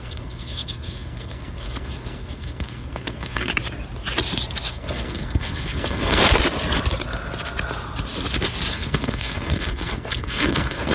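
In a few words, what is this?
handling noise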